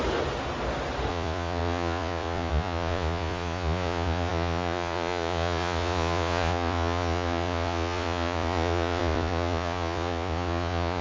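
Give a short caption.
Steady rushing noise of leaking gas burning as a tall jet of flame, an even dense noise with no separate events.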